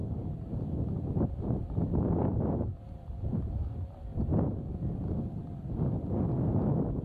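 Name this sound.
wind noise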